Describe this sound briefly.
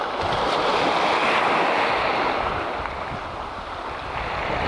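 Small sea waves breaking and washing up the beach.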